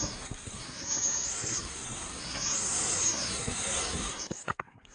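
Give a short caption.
Rushing roar of a big whitewater rapid at high flow, with water crashing around a kayak.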